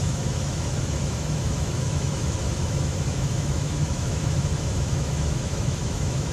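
Steady low rumbling hum of background noise, even throughout, with no distinct events.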